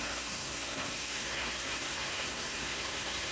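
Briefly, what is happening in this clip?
Kitchen faucet running steadily, its stream splashing onto pea shoots being rinsed in a plastic colander in a stainless steel sink.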